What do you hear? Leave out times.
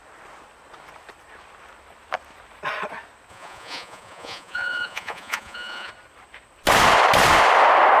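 A shot timer's beeps.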